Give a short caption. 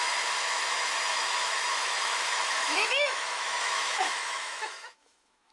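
Blow dryer running steadily on a dog's wet coat.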